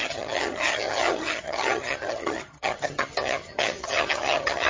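Wire whisk beating thick cake batter in a mixing bowl: quick, irregular scraping and wet slapping strokes against the bowl.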